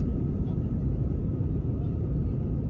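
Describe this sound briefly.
Airbus A320-200 jet engines at takeoff thrust, heard inside the cabin: a loud, steady rumble with a thin high whine above it through the takeoff roll, lift-off and climb.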